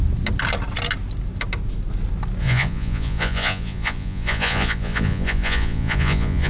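Inside a moving car: a steady low engine and road rumble, with frequent irregular light clicks and rattles from the cabin.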